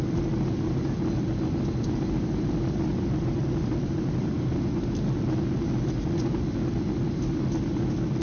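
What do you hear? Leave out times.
Steady, loud cabin noise inside a Boeing 737-800 in descent: the drone of its CFM56 engines and the rush of air along the fuselage, heard from a window seat over the wing, with a low hum that does not change.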